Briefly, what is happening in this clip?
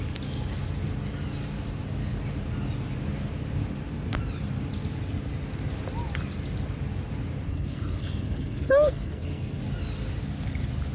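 High, finely pulsed insect buzzing, typical of cicadas, comes and goes over a steady outdoor background.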